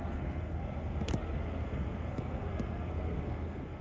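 Steady road and engine noise from inside a moving vehicle, with a single sharp click about a second in.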